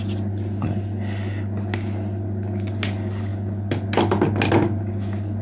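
Paper rustling and small clicks from a notebook and pen being handled, loudest in a burst of crackles about two thirds of the way through and a sharp click near the end, over a steady low hum.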